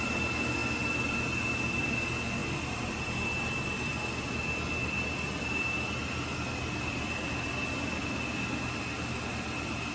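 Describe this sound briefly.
Challenger VM 1300 vertical machining centre running under power: a steady high whine over a constant low mechanical hum and hiss, with no break.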